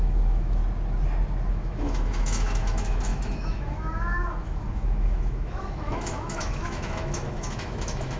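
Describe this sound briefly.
Water from a kitchen tap running into a small glass and poured into a stainless steel pot of rice, with light clinks and splashes, over a steady low hum.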